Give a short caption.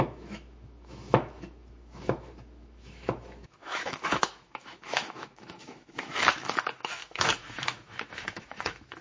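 A kitchen knife cuts tomato in a ceramic bowl.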